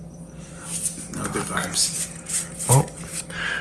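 Pokémon trading cards being handled and sorted on a table: soft rustling with small clicks and slaps. There is a brief voice-like sound a little before three seconds in.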